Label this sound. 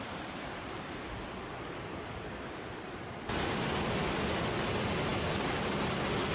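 river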